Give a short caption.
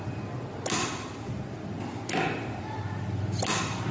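12-volt solenoid door lock and its relay module clicking as they are switched on and off.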